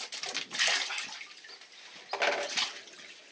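Water splashing and gushing in irregular bursts, with two louder surges about half a second in and just under two and a half seconds in.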